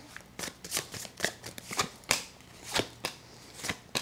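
A deck of tarot cards shuffled by hand: quiet, irregular flicks and slides of card against card.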